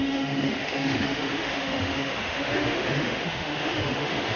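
Steady wash of sea water, with a faint low hum that comes and goes.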